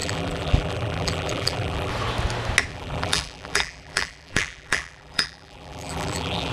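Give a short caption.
Hammer striking a chisel held on a garnet-bearing rock to split it: a few light taps.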